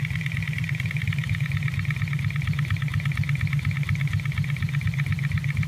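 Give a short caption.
Model Stirling hot-air engine running steadily, its mechanism giving an even, rapid rhythmic beat.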